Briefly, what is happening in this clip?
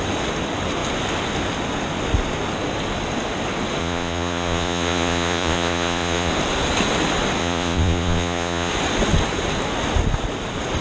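Whitewater rapids rushing and churning around a kayak, with uneven surges and short splashes as the paddle strikes the water, and wind noise on the microphone.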